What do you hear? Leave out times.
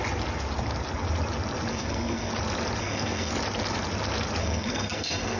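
Thick chicken manchurian sauce simmering in a non-stick pan, a steady bubbling.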